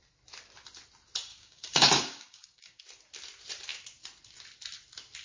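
Plastic blind-bag wrapper crinkling and crackling as it is torn open by hand, in irregular rustles with one louder burst about one and a half seconds in.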